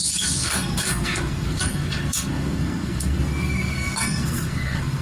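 A butane canister being fitted into the cartridge compartment of a Tiger Head portable gas stove. There is a brief hiss right at the start, then a string of sharp clicks and clinks of metal and plastic, the loudest about two seconds in.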